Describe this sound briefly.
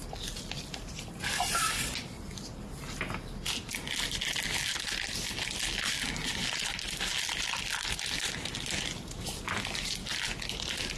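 Packaging crinkling and tearing as an unboxed accessory is unwrapped and handled.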